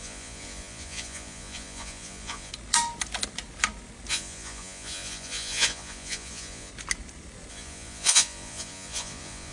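Small metal clicks and ticks from handling a Konica Pearl folding camera: a sharp click with a brief ring about two and a half seconds in, and a louder sharp click about seven and a half seconds in as the camera is folded shut.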